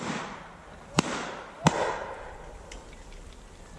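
Three shotgun shots at a flying pheasant, each trailing off in echo: the first two about a second apart, the third just over half a second after the second.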